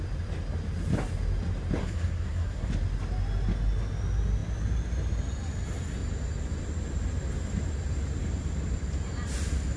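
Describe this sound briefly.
Two passenger trains running side by side: a steady low rumble of coach wheels on the rails.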